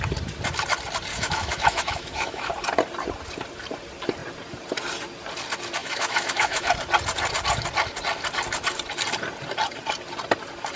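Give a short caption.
Dog eating dry kibble from a metal bowl: a rapid, uneven run of crisp crunches as it chews.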